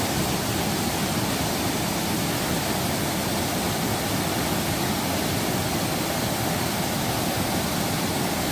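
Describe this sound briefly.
Steady rush of white water pouring down a rocky river cascade.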